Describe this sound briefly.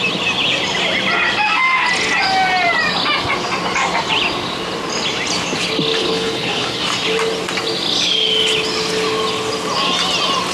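Farmyard ambience of chickens and small birds chirping.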